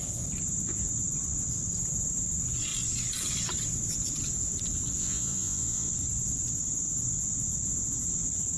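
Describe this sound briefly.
Steady high-pitched chorus of insects from the riverside woods, with a few faint clicks.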